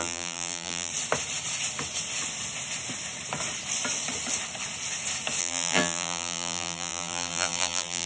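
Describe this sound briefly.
Beef and sliced bitter melon sizzling in a hot wok while a cooking utensil stirs and scrapes through them, with scattered clicks and a few sharper knocks against the pan.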